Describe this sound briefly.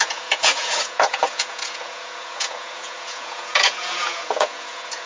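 Cordless screwdriver running in short bursts as it backs screws out of a particleboard cabinet, with clinks of loose screws and knocks and scrapes of the wooden panels being handled.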